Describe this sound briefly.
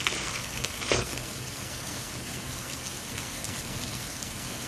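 A steady rain-like hiss, with short rustles and crinkles of hands handling washi tape in its plastic wrapping.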